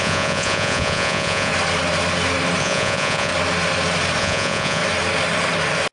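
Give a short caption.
Steady background hum and rumble, broken by a few very short dropouts to silence.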